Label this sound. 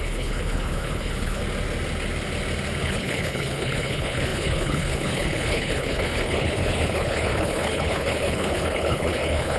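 truck engine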